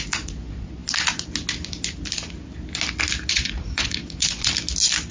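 Plastic chocolate-bar wrapper crinkling as it is handled and opened by hand: a run of irregular sharp crackles and rustles.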